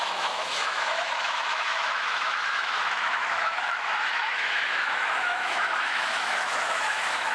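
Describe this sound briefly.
Car tyres screeching as a car drifts sideways on asphalt: a long, unbroken squeal that wavers in pitch.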